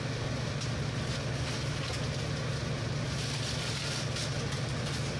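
A steady low hum from an air conditioner running, with plastic packaging bag crinkling and cardboard box flaps rustling in irregular bursts as the toilet is handled and lifted out of its box.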